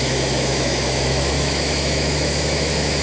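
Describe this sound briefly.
Jet transport aircraft engines running, a steady rush of noise with a high whine.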